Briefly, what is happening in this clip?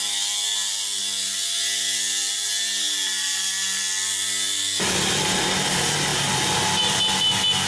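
Small engine of a children's mini dirt bike running.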